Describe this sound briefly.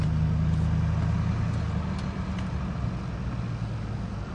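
Low, steady engine and road drone of a car driving slowly in freeway traffic, heard from inside the cabin.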